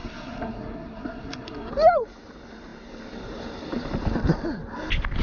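Mountain bike rolling fast over a dirt singletrack: steady tyre and wind noise with bumps and rumble that grow heavier over the last second or two. About two seconds in there is one short squeak that rises and falls.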